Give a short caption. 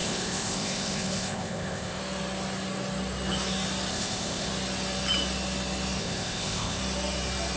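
Belt-driven buffing machine running with a steady electric motor hum while a cast aluminium motorcycle hub is pressed against its spinning cloth polishing wheel, giving a rubbing hiss.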